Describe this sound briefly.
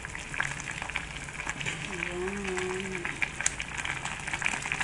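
A pot of water and glutinous rice at a rolling boil, with steady bubbling and fine popping crackles. A metal spoon stirs in the enamelled cast-iron pot now and then.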